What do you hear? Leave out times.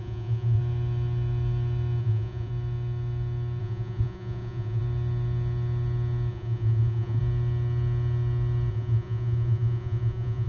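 A steady low hum with a fainter cluster of higher steady tones above it, unchanging throughout.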